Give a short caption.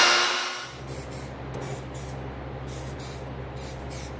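Cordless angle grinder running against a steel tractor-attachment bracket, a steady whine with hiss, dressing the metal before painting.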